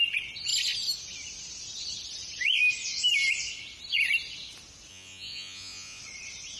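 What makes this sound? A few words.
bird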